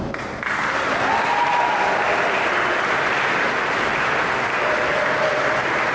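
Large audience applauding, the clapping starting just under half a second in and holding steady.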